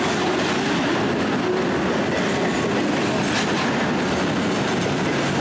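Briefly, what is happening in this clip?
Double-stack intermodal well cars rolling past close by: a steady, loud rumble and clatter of steel wheels on the rails.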